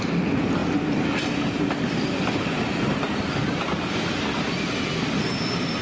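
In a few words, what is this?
train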